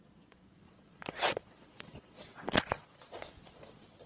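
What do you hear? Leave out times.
Handling noise from a phone being carried.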